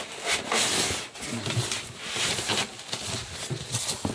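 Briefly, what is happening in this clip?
Cardboard box and bubble wrap being handled.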